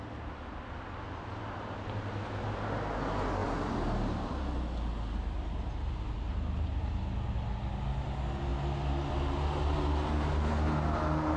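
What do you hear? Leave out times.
Road traffic passing close by: several vehicles go past one after another over a low, steady engine rumble.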